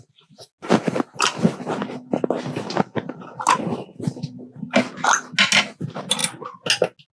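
Shake ingredients being put by hand into a Hurom M100 blender jar: scattered knocks and clicks, then about a second and a half of rushing, pouring sound near the end.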